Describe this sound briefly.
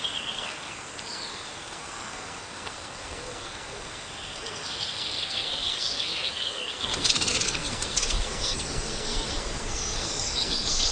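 Several small songbirds singing and chirping, with a low rumble underneath at times.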